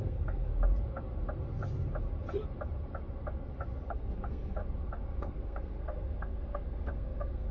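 Turn-signal indicator ticking evenly, about three ticks a second, inside the Scania R450's cab over the low rumble of its straight-six diesel engine. A low thump about half a second in.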